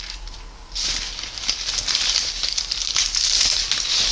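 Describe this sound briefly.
Close-up crinkling and rustling of a red KitKat paper bag and small wrapped sweets being handled, in irregular bursts with a few brief pauses.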